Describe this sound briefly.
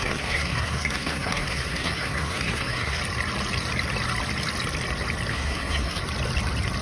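Dirty carpet-cleaning waste water pouring from a hose's PVC pipe end into a floor drain, splashing steadily through the drain grate, with a steady low hum underneath.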